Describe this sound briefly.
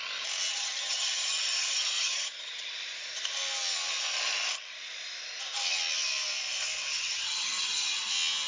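Angle grinder cutting into the steel body of an old safe.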